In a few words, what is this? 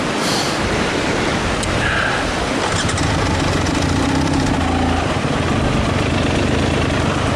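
motorcycle engine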